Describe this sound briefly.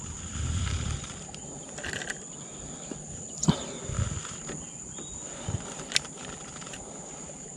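Insects chirring in a steady high-pitched drone, with scattered short knocks and clicks of handling on top.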